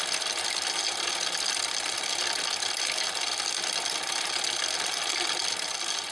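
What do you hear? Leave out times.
8mm cine projector running: a steady mechanical clatter with hiss.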